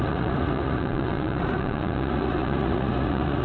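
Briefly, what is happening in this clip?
Motorcycle engine of a CFMOTO 650MT, a parallel twin, running at a steady cruising pace, picked up by a camera mounted on the bike and mixed with wind and road rush.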